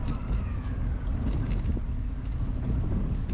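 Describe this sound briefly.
Wind buffeting the microphone of a camera on a moving bicycle, a steady low rumble.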